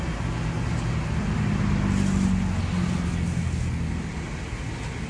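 Traffic noise: a motor vehicle's engine rumble and hum that grows louder about two seconds in and then fades, like a vehicle passing close by. A single sharp knock near the end.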